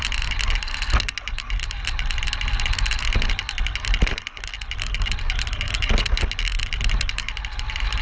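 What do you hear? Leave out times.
HSP Racing radio-controlled car driving, heard from on board.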